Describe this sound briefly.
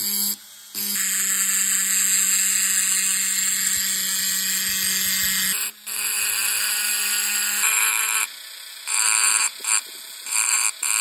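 Handheld rotary engraving tool running with its conical bit grinding into glass.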